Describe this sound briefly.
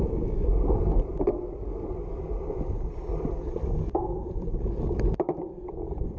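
Cyclocross bike ridden at race pace over bumpy grass and dirt: a steady rolling rumble of tyres and frame, broken by sharp knocks and rattles over bumps.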